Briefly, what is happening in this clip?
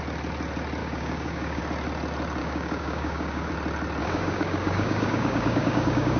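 1994 International DT466 turbocharged six-cylinder diesel with a mechanical fuel pump, running on a test stand.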